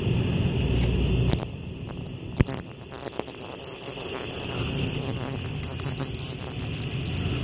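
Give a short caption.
Crickets chirping steadily.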